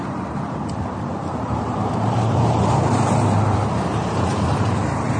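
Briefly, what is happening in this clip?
Street traffic noise.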